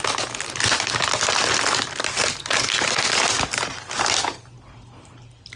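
A bag being opened and handled by hand, crinkling as a dense run of small crackles that stops about four and a half seconds in.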